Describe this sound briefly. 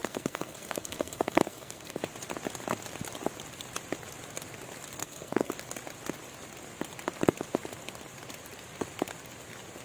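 Rain falling on forest foliage and leaf litter.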